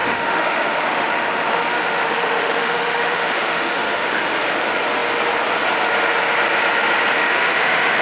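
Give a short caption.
Gomaco GP 2000 slipform concrete paver's diesel engine running steadily, a constant mechanical drone with a few steady tones in it.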